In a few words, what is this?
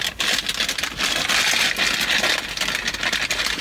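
paper bag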